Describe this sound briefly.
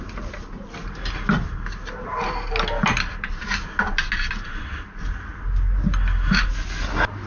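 Scattered metal knocks and clanks of tools and a manual gearbox being pried loose and lowered on a jack under a car.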